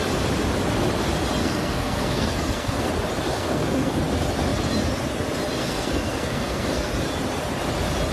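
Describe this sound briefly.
Autorack freight cars rolling past close by.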